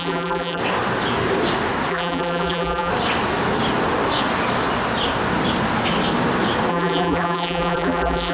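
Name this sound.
birds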